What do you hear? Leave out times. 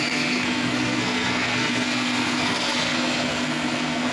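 A car engine idling steadily.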